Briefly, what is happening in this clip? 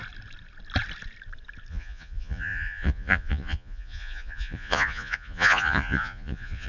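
Lake water sloshing, splashing and gurgling around a camera at the waterline as a fat bike's wheels go through the shallows, with many sharp knocks and ticks and a steady high hum underneath.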